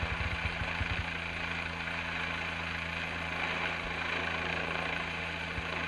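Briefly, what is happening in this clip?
Helicopter hovering overhead, its rotor and turbine running steadily while it lifts a person on a short-haul line.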